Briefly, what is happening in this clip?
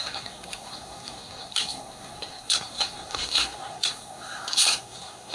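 Close-miked chewing of a homemade chicken gyro and fries.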